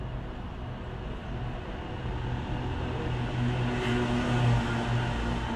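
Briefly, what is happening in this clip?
Steady low rumble of city traffic.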